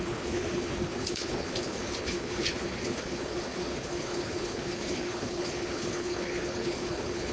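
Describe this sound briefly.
Steady background hum and hiss with no speech, broken by a few faint clicks.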